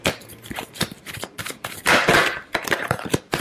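A deck of tarot cards being shuffled by hand: a quick run of card slaps and flicks, with a louder rustling rush of cards a little past the middle.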